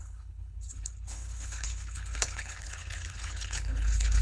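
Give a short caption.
Paper food wrapper rustling and crinkling in short bursts.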